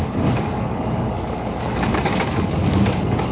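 A moving city bus, heard from inside the passenger cabin: a steady low rumble of engine and road noise.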